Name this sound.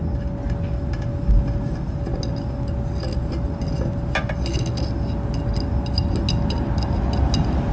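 plastic labware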